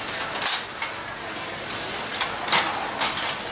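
Automatic egg cake machine running, its hinged metal moulds clacking as they advance and open and shut: about six sharp metal clacks at uneven spacing over a steady background noise.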